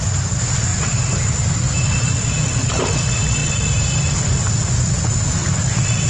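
Outdoor ambience of insects droning steadily at a high pitch over a low, steady rumble, with a faint click about two and a half seconds in and a brief squeak near the end.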